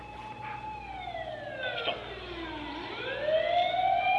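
Recorded siren wail played through laptop speakers: one tone holds, slides slowly down for about two seconds, then sweeps back up and holds again.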